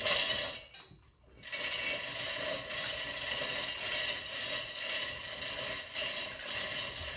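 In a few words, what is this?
chain hoist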